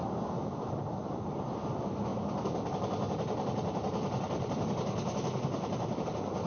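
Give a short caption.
Indian Railways passenger train running, heard from the open door of a coach: a loud, steady noise of wheels on the rails and the moving coach.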